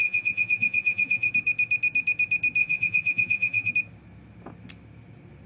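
Breadboard buzzer driven by a 555 timer circuit beeping rapidly in a fast, even pulse of a single high tone, about seven beeps a second, then cutting off about two-thirds through as the power is removed.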